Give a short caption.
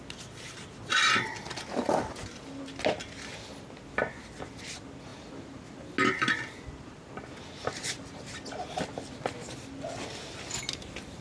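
Metal tools scraping and clinking against a motorbike wheel rim as the tyre is fitted.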